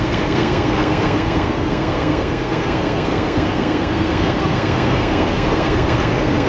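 Steady road and wind noise inside a car cabin at highway speed: a loud, even rumble from the tyres and the air rushing past, with a steady low hum.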